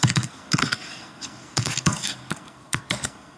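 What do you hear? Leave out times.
Typing on a computer keyboard.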